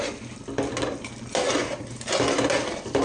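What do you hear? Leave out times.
Steel ladle stirring and scraping in a large aluminium pot of butter cooking down into ghee, in repeated strokes.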